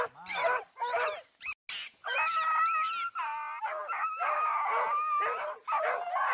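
A pack of hunting dogs yelping and barking in quick short cries, then whining and howling in long, high, held cries from about one and a half seconds in, excited over a freshly caught animal held above them.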